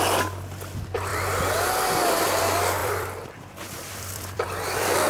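Dry weeds and brush rustling and crackling as a person pushes through dense overgrowth on foot, coming in three long swells.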